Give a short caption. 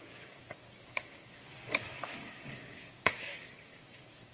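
Small wooden clicks and taps from Jenga blocks being nudged and pushed in the tower.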